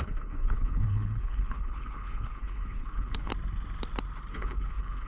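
Small boat's outboard motor running under way, with a steady low rumble and four sharp clicks in two pairs, about three and four seconds in.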